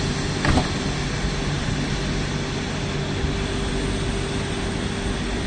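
Z 20500 double-deck electric multiple unit standing at the platform, its equipment humming steadily with a held tone. A single knock about half a second in as its doors shut before departure.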